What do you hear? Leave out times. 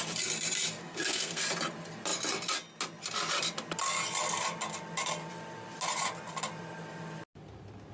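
Small stainless steel wire racks clinking and rattling against each other and a steel worktable as they are handled.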